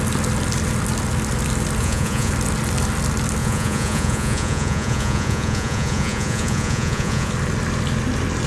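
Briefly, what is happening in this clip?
Steady low mechanical hum from running machinery, with an even hiss over it.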